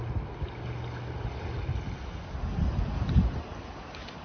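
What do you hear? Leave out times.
Outdoor shoreline ambience.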